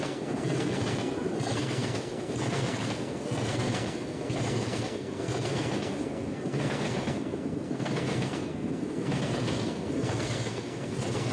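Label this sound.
train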